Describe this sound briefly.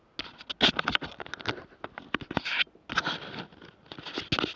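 Irregular scratchy crunching in short bursts as a bicycle moves slowly over packed snow.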